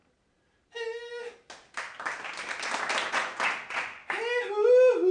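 A brief held hummed note about a second in, then about two and a half seconds of hands clapping. After that a voice hums a wavering tune, the loudest part.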